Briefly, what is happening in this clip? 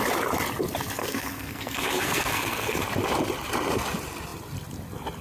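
A border collie bounding and splashing through shallow water, a quick, irregular run of splashes.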